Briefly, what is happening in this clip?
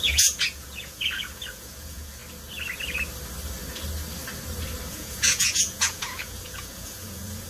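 Budgerigars giving short, sharp chirps, some singly and some in quick clusters of two to four, over a steady hiss.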